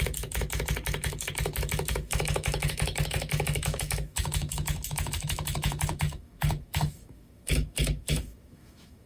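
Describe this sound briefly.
Typing on a Womier K66 mechanical keyboard fitted with clicky Gateron Blue switches.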